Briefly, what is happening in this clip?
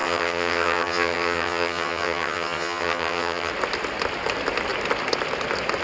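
Audience in the arena applauding steadily: many hands clapping together without a break.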